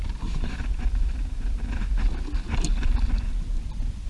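Water lapping against a plastic kayak hull under a low, uneven rumble of wind on the microphone, with a few light knocks about three seconds in.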